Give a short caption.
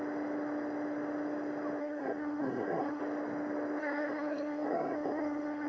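A steady mechanical hum holding one constant low tone, with a rushing noise beneath it.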